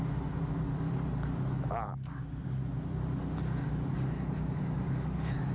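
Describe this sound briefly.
Kawasaki Z900's inline-four engine idling steadily through an aftermarket underbelly exhaust.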